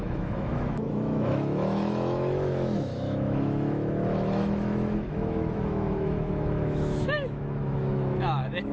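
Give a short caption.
A 5.7 Hemi V8 engine heard from inside the car's cabin while driving, its note rising and falling several times as it accelerates and shifts, with a few sharp pops.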